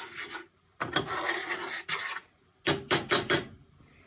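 A spoon scraping and stirring a flour-and-oil roux in a small saucepan, then four or five quick, sharp taps about three seconds in.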